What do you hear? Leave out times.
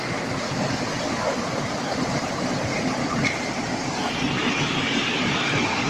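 Mountain stream water rushing steadily over rocks, a constant even rush.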